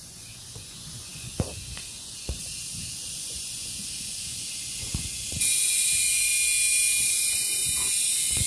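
A steady high-pitched hiss that grows louder and jumps up sharply about five seconds in, with a few soft knocks scattered through it.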